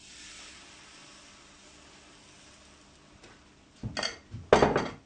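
Crepe batter poured onto the hot plate of an electric crepe maker, sizzling faintly and fading over a few seconds. About three and a half seconds in, kitchen utensils clatter loudly three times as the ladle and wooden crepe spreader are handled.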